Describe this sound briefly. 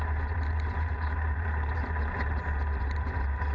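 Polaris RZR side-by-side's engine running steadily while driving a dirt road, with tyre and road noise beneath.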